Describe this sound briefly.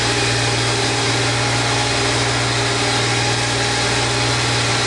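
Tractor engine running steadily while working a corn field, heard from inside the cab as a loud, even drone with a strong low hum.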